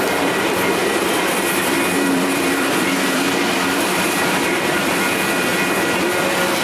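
Covered hopper cars of a freight train rolling past over a grade crossing: a steady rumble of wheels on rail that does not let up.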